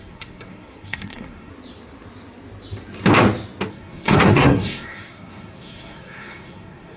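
Refrigerator being handled and shut: a few light clicks, then two short sliding, scraping sounds about three and four seconds in.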